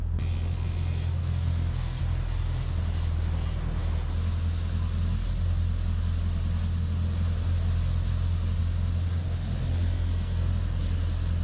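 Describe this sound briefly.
Boat engine running steadily under way while trolling, a constant low drone under the rush of wake and wind.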